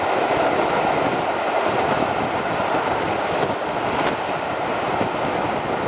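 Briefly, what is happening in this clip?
Steady running noise of a diesel-hauled passenger train at speed, heard from an open carriage window: the rush of wheels on rail and passing air, with the two Class 67 locomotives working at the head.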